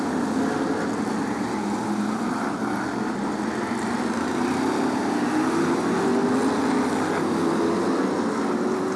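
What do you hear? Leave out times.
BriSCA F1 stock cars' V8 engines racing, several cars at once, revving up and falling back over and over as they go round the track.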